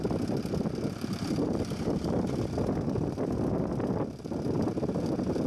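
Ford Major tractor's engine running under load as it pulls a mounted plough: a steady, rough, low chugging.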